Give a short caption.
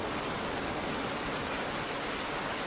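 Rain storm: steady heavy rain falling.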